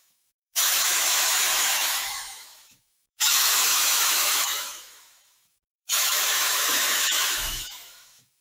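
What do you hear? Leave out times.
Gravity-feed spray gun hissing as it sprays finish onto wood.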